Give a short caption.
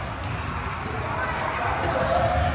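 A basketball bouncing on a hardwood gym floor.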